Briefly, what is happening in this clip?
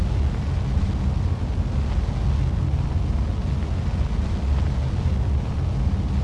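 Deep, steady low rumble with no clear tones, a sound-design drone in a film soundtrack.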